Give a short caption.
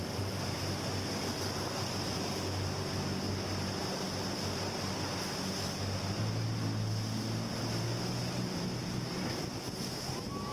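Jet boat running hard through whitewater rapids, with a steady engine hum under loud rushing, churning water.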